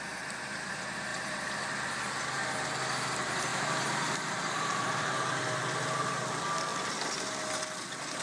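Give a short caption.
Massey Ferguson tractor engine running under load as it pulls a six-furrow Overum reversible plough, with a crackle of stubble and soil being turned.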